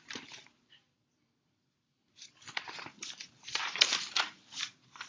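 Paper pages of a large picture book rustling and crinkling as they are handled and turned: a short rustle near the start, a pause of about two seconds, then a longer, louder run of rustling as a page is flipped over.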